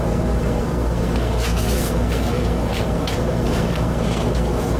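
Cardboard gatefold record jacket being handled, with several short papery rustles and scrapes in the first few seconds, over a steady low hum.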